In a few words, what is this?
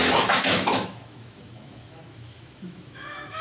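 sewing machine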